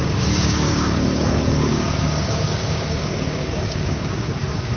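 A motor vehicle's engine passing, its note falling in pitch, over a steady low rumble of traffic.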